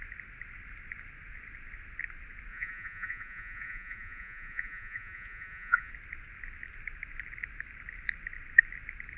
Cape Farewell Hub The WaterShed, Sydling St Nicholas, Dorchester, UK - Sydling Pond :: Below the Surface 1
The WaterShed - an ecologically designed, experimental station for climate-focused residencies and Cape Farewell's HQ in Dorset.